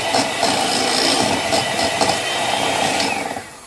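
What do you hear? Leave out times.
Electric hand mixer running steadily, its beaters whipping cream cheese and sugar in a bowl.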